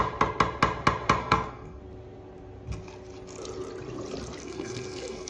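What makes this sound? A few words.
fill valve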